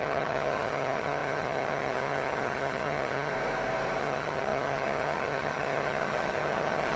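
Fiber laser marking machine running: a steady fan whir with a faint steady whine.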